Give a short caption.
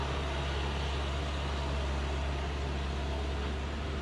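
Diesel engine of a heavily loaded Dongfeng logging truck running steadily as the truck crawls along.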